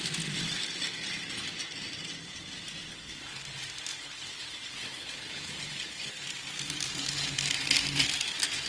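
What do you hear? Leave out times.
Battery-powered toy train running on plastic track.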